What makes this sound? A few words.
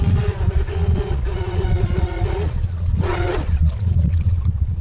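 RC boat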